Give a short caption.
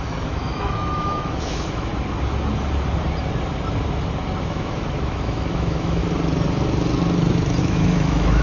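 Street traffic: a steady low rumble of idling and moving engines from a bus, trucks, cars and motorcycles.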